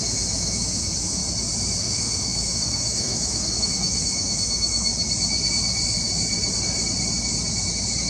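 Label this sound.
insects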